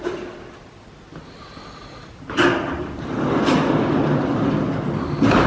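A horse being led out of its stall on a barn floor: a sharp knock about halfway through, then shuffling and scuffing with a few scattered hoof knocks.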